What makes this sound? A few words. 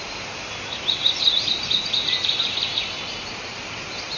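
birds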